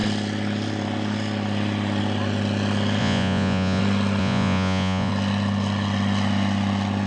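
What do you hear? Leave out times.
Case IH Magnum 310 tractor's diesel engine running flat out at steady high revs under full load while it drags a tractor-pulling sled.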